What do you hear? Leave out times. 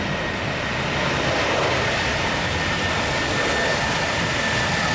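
Airbus A330-200's General Electric CF6 turbofans just after touchdown: the jet noise swells loud.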